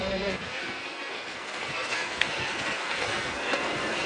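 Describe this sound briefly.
Surf washing onto a sandy beach, a steady rushing sound that builds slightly.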